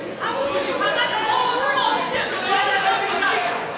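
Several voices chattering at once, spectators talking among themselves in a large sports hall, with no single clear speaker.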